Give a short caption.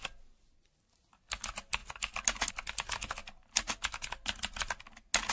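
Computer keyboard typing.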